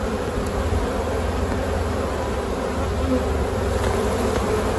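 Honey bee colony buzzing in an open hive: a steady, even hum.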